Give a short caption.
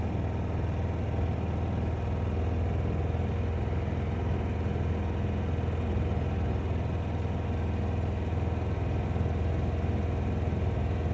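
A Kawasaki Mule side-by-side's engine running at a steady speed under way, a low, even drone with no change in pace.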